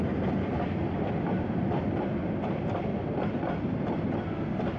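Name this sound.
passenger train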